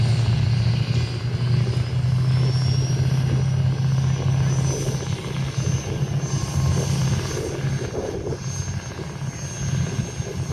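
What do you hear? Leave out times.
Engines of a drag-racing truck and buggy running at the starting line.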